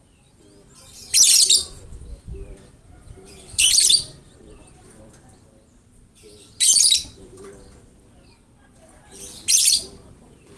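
Lovebird giving four short, shrill, high-pitched calls, each about half a second long and spaced two to three seconds apart.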